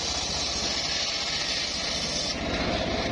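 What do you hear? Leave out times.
Homemade engine-driven circular saw bench running steadily while its blade rips mahogany boards.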